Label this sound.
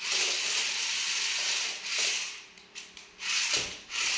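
RC toy car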